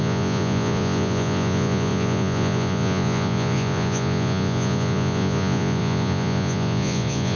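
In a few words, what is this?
engine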